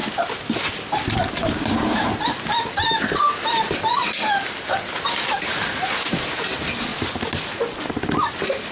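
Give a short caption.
Young puppies whimpering and squeaking in short, high calls.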